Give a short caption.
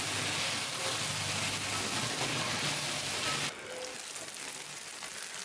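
Chicken pieces sizzling in oil in a pan while being stirred with a wooden spatula, the juices the chicken has released cooking off.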